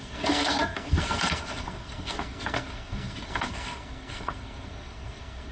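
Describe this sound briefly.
Small clicks, taps and rattles of paintbrushes and painting supplies being handled on a desk.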